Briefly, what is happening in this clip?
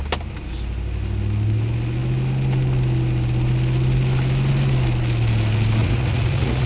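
A car pulling away from a stop on a wet road.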